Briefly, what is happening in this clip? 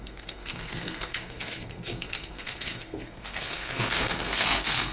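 Baking paper rustling and crinkling as hands handle it and peel it back off sheets of puff pastry.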